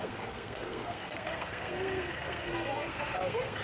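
Farm tractor engine running steadily as it tows a hayride wagon, a low even hum with faint voices over it.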